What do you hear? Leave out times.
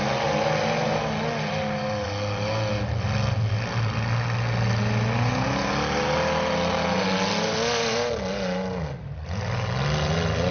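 Demolition derby limousines' engines revving hard and dropping back again and again as the cars spin their wheels and push through the mud, several engines overlapping.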